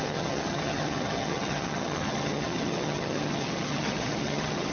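Steady machinery noise with a hiss, from a CNC vertical foam cutting machine running, even and unchanging throughout.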